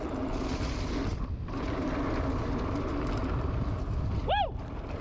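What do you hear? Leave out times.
Mountain bike rolling fast down a dirt singletrack.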